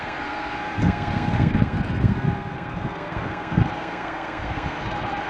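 Massey Ferguson diesel tractor running steadily as it tows a loaded trolley along a dirt track. Wind buffets the microphone in low gusts, strongest between about one and two seconds in.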